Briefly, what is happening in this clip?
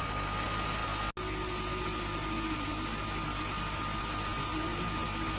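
Sculpfun S30 Ultra diode laser engraver running as it cuts plywood: a steady hiss and hum with a thin high whine.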